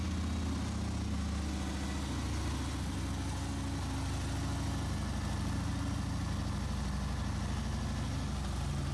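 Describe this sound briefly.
Harley-Davidson Twin Cam 103 V-twin idling through its stock exhaust, just after starting.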